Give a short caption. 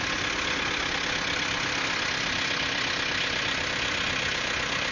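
Old tractor engine running steadily, loud and close.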